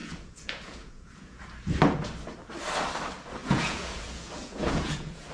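Upholstery handling: a foam seat cushion set down on a wooden worktable and a stitched seat cover rustled and pulled down over it, with a few dull knocks.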